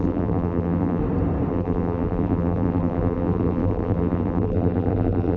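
Steady in-flight cabin noise of an Airbus A320neo airliner with CFM LEAP-1A engines, heard by the wing: a constant rush of airflow and engine drone with a faint steady hum underneath.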